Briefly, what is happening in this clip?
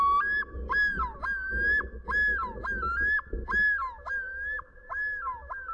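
Common loon giving the male's territorial yodel: one long rising note.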